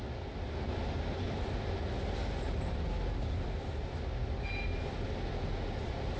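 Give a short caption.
MAN A95 Euro 5 double-decker bus under way, heard from inside: steady engine and road rumble.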